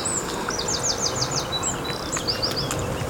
Poelestein, Abcoude, Netherlands - Lakeside Abcoude
Originally recorded with SPS200 A-Format microphone. Afterwards decoded to binaural format for listening purposes. Soft lapping of little waves against the shore. Distant highway.
12 July 2018